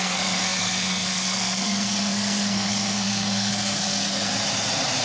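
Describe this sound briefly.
Honeywell TPE331-12 turboprop engine and propeller of an Antonov An-2 conversion running at ground idle while the plane taxis: a steady propeller drone over a thin, high turbine whine.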